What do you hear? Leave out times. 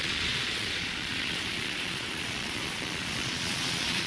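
Street traffic in slush: car tyres hissing through wet snow as vehicles pass, over the low hum of engines.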